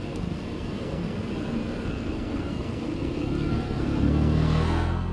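Wind rushing over the microphone of a mountain bike coasting downhill, with a motor vehicle's engine passing close by, loudest about four and a half seconds in.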